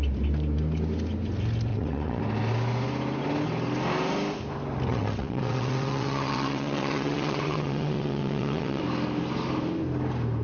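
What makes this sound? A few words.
car engine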